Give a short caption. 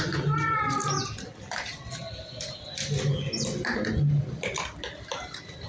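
Puppies whimpering faintly.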